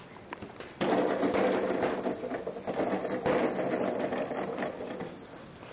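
Plastic moving parts of a Bright Starts Around We Go activity station whirring and clicking. The sound starts suddenly about a second in and slowly dies away.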